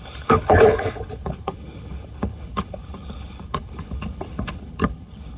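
Chef's knife and hands working on a wooden cutting board: a loud knock with a brief metallic ring about half a second in, then scattered light taps and knocks as cut pieces are moved and set down on the board.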